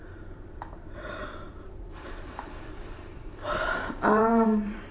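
A woman draws a sharp breath about four seconds in, then lets out a short voiced sigh that falls slightly in pitch: an emotional gasp and sigh after a sad story.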